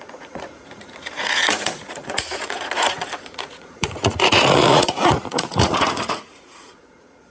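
Thin plastic bag and the clear plastic lid of a takeout salad container crinkling and clicking as they are unwrapped and opened by hand, in uneven bursts that start about a second in and stop about a second and a half before the end.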